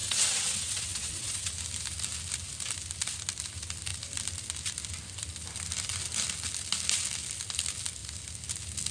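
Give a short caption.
Coiled sausage sizzling on a charcoal grill grate, with fine crackling throughout.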